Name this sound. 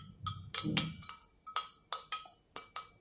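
hot oil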